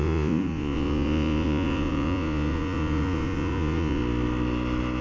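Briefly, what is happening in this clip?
Sportbike engine being ridden hard.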